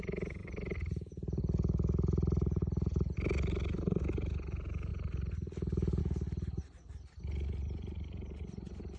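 Cheetah purring as its chin is scratched: a steady, deep purr that runs in long stretches, one for each breath in and out, with a brief pause a little after six and a half seconds in.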